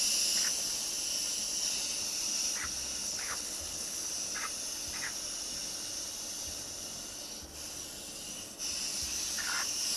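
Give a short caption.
Electrostatic powder coating gun hissing in bursts of compressed air.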